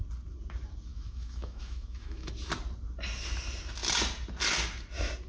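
Laces of a Nike baseball cleat being worked and pulled tight through the eyelets: a faint rustle, then a few short, louder rasps past the middle as the laces are cinched.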